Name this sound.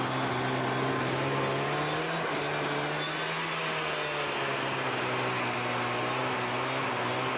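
snowmobile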